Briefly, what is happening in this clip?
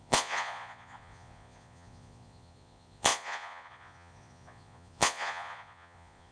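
Ruger 10/22 .22 LR semi-automatic rifle firing three single shots.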